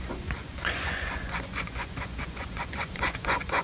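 Fountain pen nib scratching faintly on paper in a run of short, quick strokes as ink lines are drawn.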